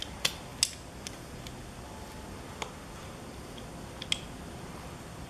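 Handling noise from the kit's cables and plastic wire connectors: a few light, sharp clicks and taps, bunched in the first second and again near the middle, over a steady low background hiss.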